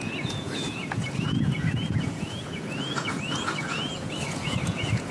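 A bird singing a long run of quick repeated whistled notes, each rising then falling, several a second and growing steadier toward the end. Faint, with a few soft low thuds about one and a half seconds in.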